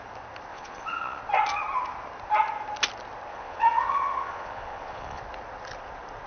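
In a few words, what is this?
dog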